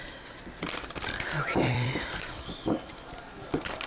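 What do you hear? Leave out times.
Tarot cards being handled and set on the table: a string of sharp taps and knocks with soft rustling of cards in between.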